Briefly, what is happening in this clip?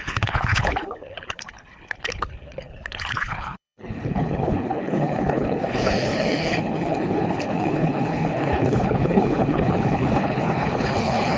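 Water sloshing and splashing around a camera held at the surface, with several louder splashes. After a cut, underwater audio: a dense, steady rush of scuba bubbles with two brief hisses.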